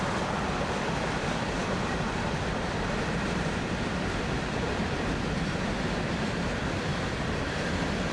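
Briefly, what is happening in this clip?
Freight train cars rolling past close by on a curve: a steady rumble of steel wheels on rail.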